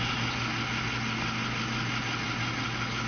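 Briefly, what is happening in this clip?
School bus engine idling steadily while stopped for pickup.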